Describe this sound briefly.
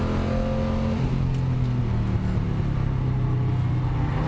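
Audi race car's engine heard from inside its stripped cabin under hard acceleration, revs climbing steadily through long pulls.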